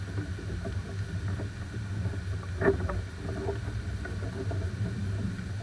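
A herd of wild boars with piglets feeding in a wet clearing: scattered faint snuffles, grunts and rooting sounds over a steady low wind rumble on the microphone, with one louder short sound about three seconds in.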